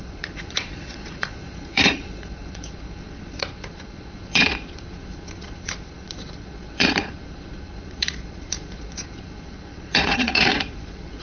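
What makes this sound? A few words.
ice cubes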